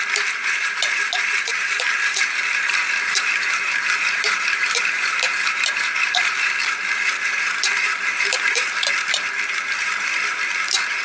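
A steady hiss scattered with irregular sharp clicks and crackles, a few a second, over a faint low steady tone, easing slightly toward the end.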